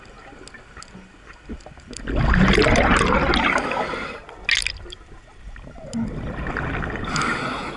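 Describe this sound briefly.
Scuba diver breathing underwater through a regulator.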